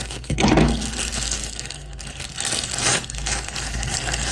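Light-blue plastic mailer bag crinkling and tearing as it is opened by hand, with two louder bursts of crinkling, about half a second in and again about three seconds in.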